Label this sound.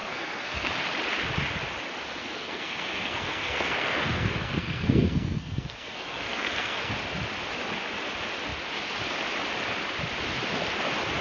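waves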